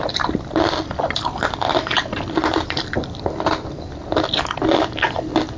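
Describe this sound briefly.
Close-miked crunching and chewing of crispy fried pork belly (lechon kawali): a long run of sharp, crackling bites with wet chewing in between.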